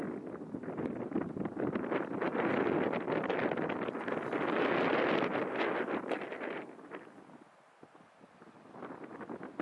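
Wind buffeting the microphone, loud and gusty with a crackly texture for about seven seconds, then easing off, with a shorter gust again near the end.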